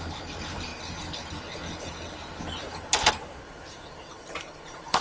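A low steady hum and hiss of background noise, with a brief double knock about three seconds in and another short knock near the end.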